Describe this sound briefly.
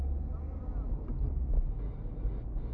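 Car driving through city streets heard from inside the cabin: a steady low engine and road rumble with a few short knocks from bumps.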